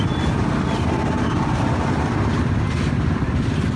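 Steady low rumble of outdoor street noise, most likely traffic and motorbikes, at an even level, with a brief high chirp right at the start.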